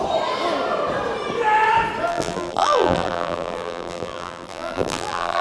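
Several sharp thuds of strikes and body impacts in a pro wrestling ring corner, with shouting voices between them.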